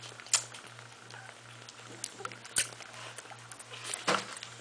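Newborn Olde English Bulldogge puppies nursing and squirming: scattered soft squeaks and wet smacking clicks, a few sharper ones about half a second in, just under three seconds in and just after four seconds in, over a steady low hum.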